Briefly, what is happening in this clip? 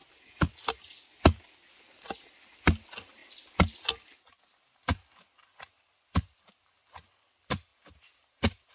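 A blade chopping.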